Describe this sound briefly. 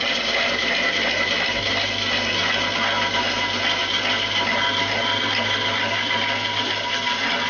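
Lathe gouge cutting into a large spinning wooden vessel blank, a steady scraping, hissing cut with the motor humming underneath.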